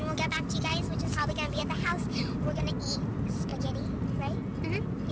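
Steady low rumble of a car heard from inside the cabin, with a girl's voice talking over it in short phrases throughout.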